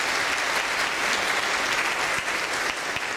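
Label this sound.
crowd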